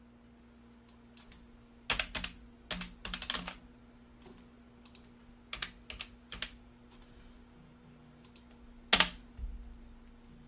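Typing on a computer keyboard: scattered runs of key presses, then a single louder click near the end.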